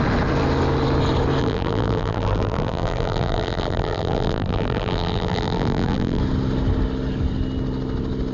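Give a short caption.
Robinson helicopter's rotor and engine running steadily as it sits on the ground, lifts into a hover and flies off, the pitch of the rotor sound shifting as it moves away.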